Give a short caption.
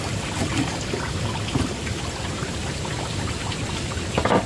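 Water pouring and trickling, with a few sharp knocks or clatters at irregular intervals.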